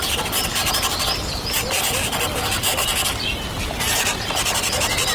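Black felt-tip marker rubbing on paper as wheel circles are inked, a scratchy sound in quick repeated strokes with a couple of brief pauses.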